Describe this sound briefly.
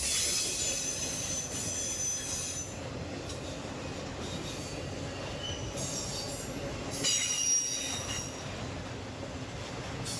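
Norfolk Southern intermodal freight cars rolling steadily past, with steel wheels squealing in high-pitched spells that come and go several times.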